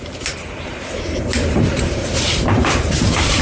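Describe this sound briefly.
Kitchen scissors snipping through the puff-pastry overhang of a pie, a series of irregular clicks, with hands handling the dough.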